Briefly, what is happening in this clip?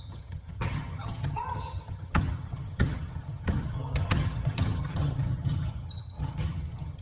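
A basketball game on a hardwood gym floor: the ball bouncing in repeated sharp knocks and sneakers squeaking in short high chirps, echoing in the large hall.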